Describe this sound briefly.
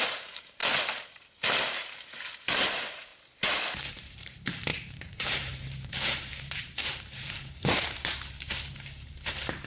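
Wood being chopped with a blade.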